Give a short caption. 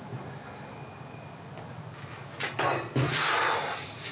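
Iron weight plates clanking and knocking as they are handled and set down.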